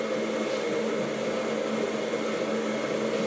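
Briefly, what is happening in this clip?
Steady hum of a household appliance motor running.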